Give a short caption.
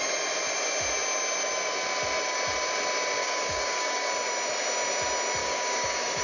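Flex SBG 4910 portable band saw running steadily while its lubricated blade cuts a 45-degree mitre through a mild-steel angle profile: a constant whine of several fixed tones over the noise of the cut.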